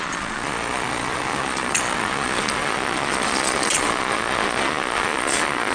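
Outdoor street noise: a steady hiss that grows slowly louder, with two sharp clicks about two seconds apart.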